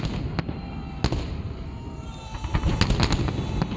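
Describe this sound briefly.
Large fireworks display.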